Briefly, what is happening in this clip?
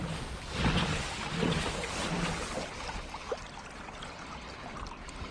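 Water lapping against a fishing kayak's hull, with wind on the microphone.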